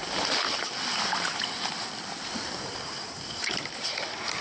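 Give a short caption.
Shallow sea water sloshing and lapping close by, with light wind on the microphone.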